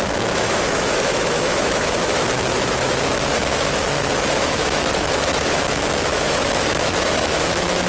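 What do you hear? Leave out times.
Twin electric motors and propellers of an RC model plane heard from a camera on board, a loud steady drone over rushing air.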